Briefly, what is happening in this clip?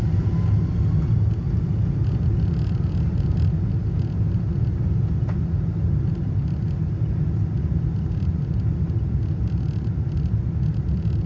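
Boeing 777-200's jet engines at takeoff thrust heard from inside the cabin during the takeoff roll: a loud, steady low rumble of engines and runway.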